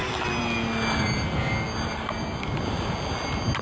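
Radio-controlled P-47 Thunderbolt model's motor and propeller on a low fly-by, its pitch falling as it passes and then holding steady. A sharp click near the end.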